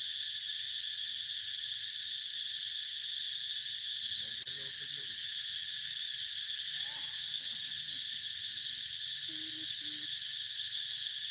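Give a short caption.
Insect chorus in the forest.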